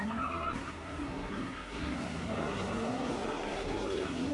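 Corvette C7's V8 revving up and down during a burnout, with the rear tyres spinning and squealing on the pavement.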